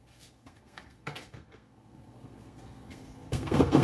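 Refrigerator door and its contents being handled. There is a short knock about a second in, then a louder burst of handling noise near the end.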